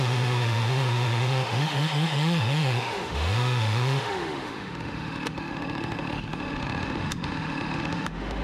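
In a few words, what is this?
chainsaw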